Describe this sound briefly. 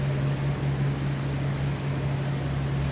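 Steady drone of a livestock carrier ship's machinery. On the open deck it is a broad hiss.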